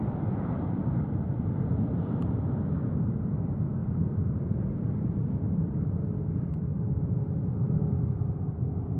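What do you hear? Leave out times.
Airbus A320-232's twin IAE V2500 turbofan engines at takeoff thrust, a steady deep rumble through the takeoff roll, liftoff and climb-out.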